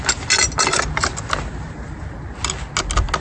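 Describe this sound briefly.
Metal tool and fittings clinking against a brush cutter's gear head as the blade deflector is fitted.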